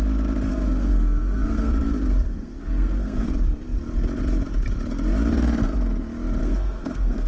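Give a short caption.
Dirt bike engine revved in repeated bursts, its pitch rising and falling over and over above a steady low rumble, as the bike sits tipped over and stuck on a steep hill climb.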